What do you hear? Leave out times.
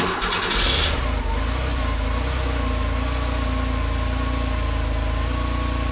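Air-cooled Porsche 911 flat-six with Bosch CIS K-Jetronic injection starting.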